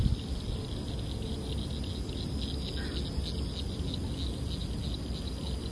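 Evening insect chorus of crickets: a steady high-pitched trill with a fine rapid pulse. A low rumble runs beneath it, with a brief bump at the very start.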